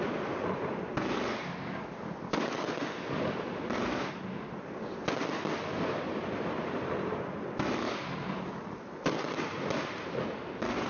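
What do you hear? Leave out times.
Gemstone 'Unforgettable' 168-shot compound firework cake firing.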